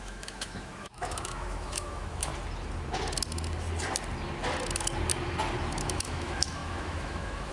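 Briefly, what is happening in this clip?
Kitchen knife cutting raw pumpkin held in the hand.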